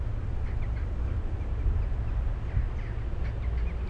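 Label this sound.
birds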